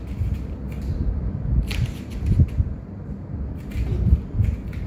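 Low indoor room rumble with a few soft, short knocks and clicks.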